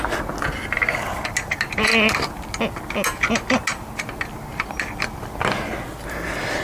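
Light, irregular metal clicks and taps from hand work at the top of a suspension strut: the top nut and spring-cup hardware being fitted onto the strut shaft while the lowering spring is held compressed by hand.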